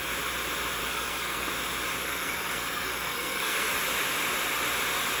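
Laifen Swift high-speed hair dryer running, a steady rush of air, switched to its second air speed about three and a half seconds in, where it gets a little louder.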